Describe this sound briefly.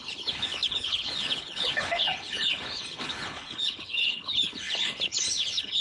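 A crowd of baby chicks peeping without pause, many high, quick chirps overlapping.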